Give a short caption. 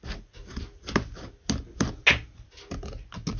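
Screwdriver turning screws out of the metal body of a vacuum-operated Ski-Doo fuel pump.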